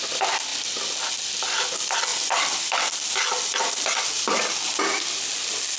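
Diced onions frying in butter in a hot pan, sizzling steadily, while a utensil stirs them and repeatedly scrapes and clicks against the pan, with one sharper knock about five seconds in.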